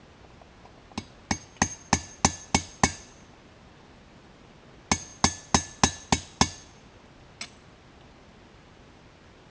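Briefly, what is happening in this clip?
Hand hammer striking a chisel on the steel anvil to cut a small forged fish hook free of the wire, in sharp ringing metal strikes.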